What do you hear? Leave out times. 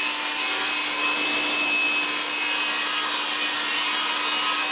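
Sliding table panel saw running with a steady motor hum as its blade rips through a thick wooden board.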